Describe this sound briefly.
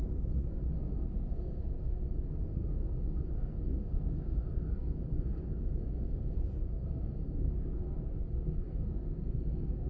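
Steady low rumble inside the cabin of an Airbus A321 as it taxis, its jet engines running at low taxi power, with faint steady tones over the roar.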